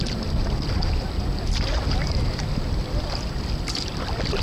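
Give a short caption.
Kayak paddle blades dipping, splashing and dripping into river water at irregular moments, over wind rumbling on the microphone.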